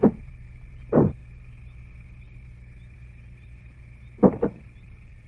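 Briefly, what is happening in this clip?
A few short, sudden thumps in a physical struggle.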